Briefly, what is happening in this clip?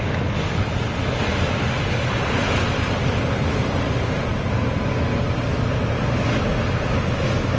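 Inland motor cargo ship passing close by: a steady low engine drone with the rush of its bow wave, slowly getting louder as it comes by, with wind on the microphone.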